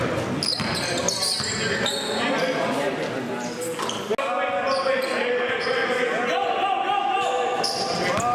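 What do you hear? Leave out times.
A basketball being dribbled on a gym floor during play, with voices in the background, echoing in a large hall.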